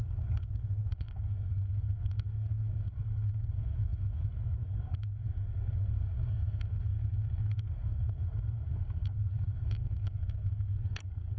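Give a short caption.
Polaris 570 EPS ATV's single-cylinder engine running at a steady pace while riding, a loud low drone with scattered sharp clicks and rattles throughout.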